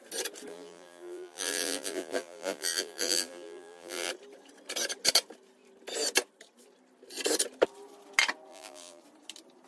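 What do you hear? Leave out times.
Irregular sharp knocks and clatter of plywood panels and tools being handled during cabinet frame assembly.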